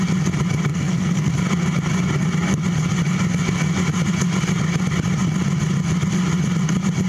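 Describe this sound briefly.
Steady rumble and hum of a bicycle rolling at a constant speed on a concrete trail: tyre and wind noise picked up by a handlebar-mounted camera. It stays unchanged throughout.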